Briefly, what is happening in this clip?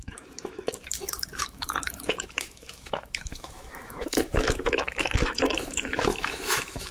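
Close-miked eating of a chilled peach dessert filled with whipped cream and Nutella: biting into firm peach flesh and chewing, with crisp crunches and wet mouth sounds that come in bouts throughout.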